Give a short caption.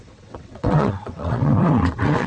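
A person straining as they lean their weight on a packed hard-shell suitcase to force it shut: scattered small clicks and rustles.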